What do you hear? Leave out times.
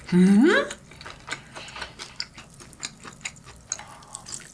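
Close-up eating sounds.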